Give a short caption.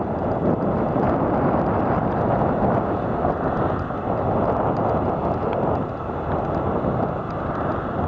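Tractor's diesel engine running steadily as it hauls a loaded silage trailer across the field.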